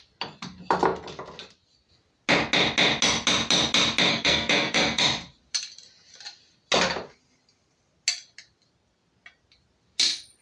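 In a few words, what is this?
hammer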